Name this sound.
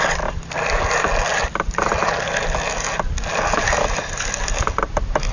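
fishing reel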